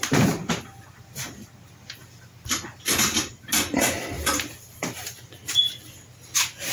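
Irregular light clicks, taps and rustles of hands and tools handling things, about a dozen scattered through, the loudest about half a second in, with one brief high squeak near the end.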